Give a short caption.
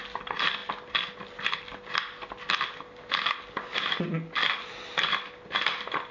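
Hand-held pepper mill full of mixed peppercorns being twisted, grinding pepper in a quick, continuous series of ratcheting clicks and crunches.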